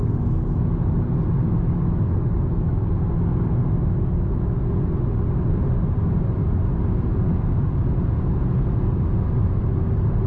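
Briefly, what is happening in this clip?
Hyundai Sonata on the move: a steady low rumble of engine and road noise.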